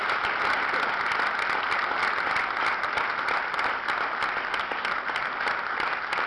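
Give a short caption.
An audience applauding loudly and steadily.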